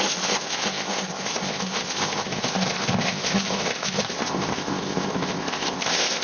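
Boat motor idling with a steady hum, over quick wet slapping and clicking as a bucketful of live mullet baitfish flip and splash.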